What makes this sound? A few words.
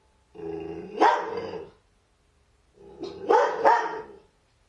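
dog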